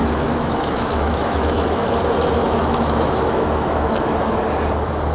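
Gasoline poured from a plastic measuring cup into a plastic jar fuel tank, a light trickle over a steady low rumble, with a faint tap about four seconds in.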